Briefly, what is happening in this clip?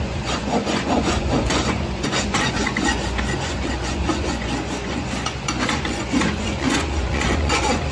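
Farrier's hoof rasp scraping in repeated, uneven strokes across the outer wall of a horse's shod hoof resting on a hoof stand, as the hoof is finished off around the shoe.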